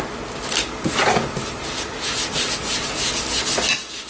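Foam pad of a hand-held ink blending tool rubbed in repeated short strokes across paper-covered chipboard: a soft, scratchy swishing. A single sharp click sounds near the end.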